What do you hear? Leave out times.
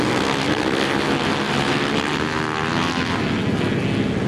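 Flat-track racing motorcycles of the 600cc class running laps on a dirt oval.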